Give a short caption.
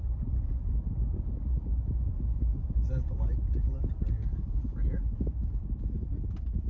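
Steady low rumble of engine and tyre noise inside a Jeep Wrangler's cabin as it drives at town speed.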